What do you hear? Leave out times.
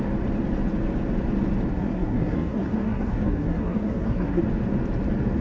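Steady road and engine noise inside a moving car: a low rumble with a faint steady hum.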